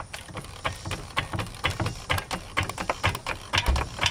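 Pittsburgh 2-ton hydraulic floor jack being pumped by its handle to lift the car, an irregular run of mechanical clicks and clacks that grows denser, with two heavier thumps near the end.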